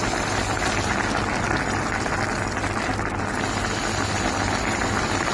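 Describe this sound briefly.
A pot of fish paksiw, fish and long green chilies in vinegar broth, simmering on a stove burner with a steady bubbling and crackling.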